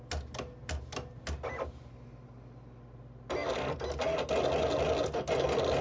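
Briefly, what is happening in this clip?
Silhouette Cameo 4 cutting machine running a cut with its automatic blade. A quick run of sharp clicks comes first.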